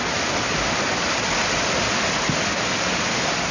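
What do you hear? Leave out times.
Steady rush of flowing water.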